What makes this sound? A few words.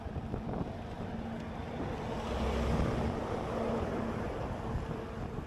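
wind noise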